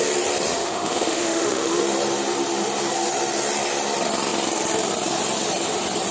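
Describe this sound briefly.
Motorcycle engine running hard as it rides around the wooden wall of a well of death, loud and continuous with its pitch wavering up and down as the revs rise and fall.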